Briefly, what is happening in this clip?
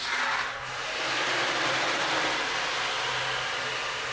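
Remo Ocean Drum with Comfort Sound Technology tilted slowly back and forth, the beads inside rolling across the head in a soft, wave-like hiss. The sound swells and fades several times.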